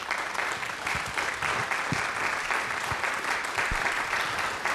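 Audience applauding, breaking out at once and carrying on steadily.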